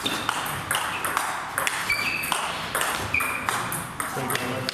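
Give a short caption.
Table tennis balls clicking off bats and tables in a fast, irregular run of sharp ticks through a rally, with more ball clicks from neighbouring tables mixed in.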